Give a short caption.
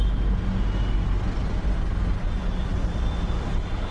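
A steady low background rumble, with a few faint clicks and taps from hand tools loosening the bolts of the automatic clutch actuator assembly.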